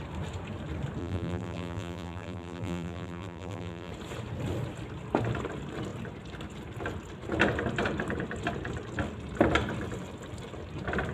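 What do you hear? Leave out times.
Chicken breasts in a cream sauce bubbling in a nonstick frying pan.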